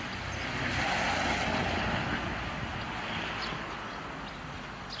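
A road vehicle passing by: its noise swells to a peak about a second in and then fades away, over a steady low hum.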